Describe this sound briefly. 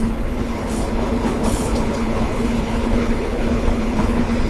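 CrossCountry High Speed Train (InterCity 125) running along the line: a steady rumble and hum of the moving train, with a brief high hiss now and then.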